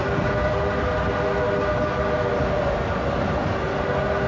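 Durango & Silverton narrow-gauge train cars rolling along the rails, a steady rumble with a held high whine of several pitches over it.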